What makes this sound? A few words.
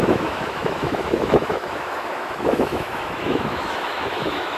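wind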